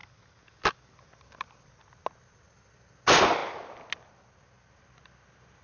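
Gunshots: a single sharp crack about half a second in, then a louder, fuller shot about three seconds in that rings out and dies away over about a second. Light clicks fall between and just after the shots.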